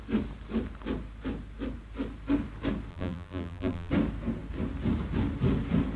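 LMS Princess Royal class Pacific No. 6207 pulling away under steam: a steady hiss with an even chuff of exhaust beats that quicken from about two to about three a second as it gathers speed.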